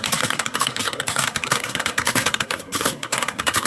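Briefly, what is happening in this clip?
Fast touch typing on a custom GH60 mechanical keyboard with light 35 g Gateron Clear linear switches: a rapid, dense run of key clacks.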